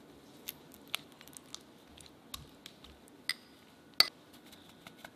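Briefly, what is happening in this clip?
Silicone spatula working soft cream cheese in a glass bowl, with scattered clicks against the glass.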